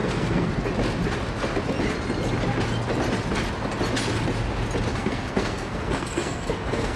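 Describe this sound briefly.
Passenger railcar rolling along the track, heard from inside the coach: a steady rumble of wheels on rail with scattered sharp clicks.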